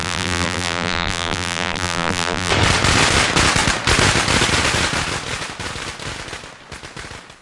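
A rapid, irregular string of firecrackers popping, many sharp cracks a second, that thins out and fades away near the end.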